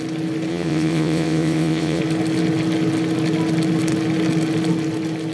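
Steady motor hum with a constant tone and a hiss, rising over the first second and fading out near the end.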